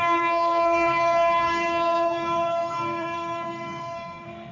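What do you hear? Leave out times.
A Bangladesh Railway diesel locomotive's horn sounds one long, loud blast, dipping briefly a couple of times, as the train approaches.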